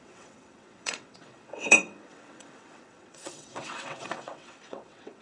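A light click, then a ringing metallic clink of scissors being picked up from the table. Then construction paper rustles and scrapes as it is handled for cutting.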